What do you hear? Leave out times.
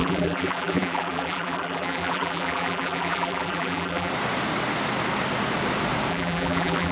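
Steady rush of wind and sea on the deck of a moving ferry.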